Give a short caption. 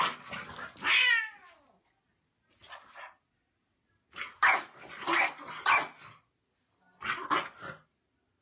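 French Bulldog barking playfully in about six short bouts with silent gaps between them.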